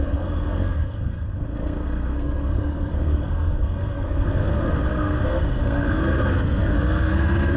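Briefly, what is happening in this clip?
Off-road dirt bike engine running under throttle.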